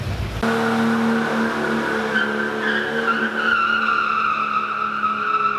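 Jeep Wrangler's tyres squealing on a wet, smooth concrete car-park floor as it spins and slides sideways. A long, steady squeal starts suddenly about half a second in, over the low drone of the engine.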